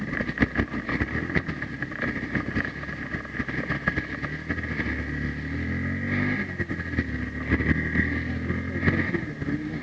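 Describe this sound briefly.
Hero XPulse 200 4V's single-cylinder engine running as the motorcycle rides through a shallow river crossing, with water splashing and knocks from the rough riverbed.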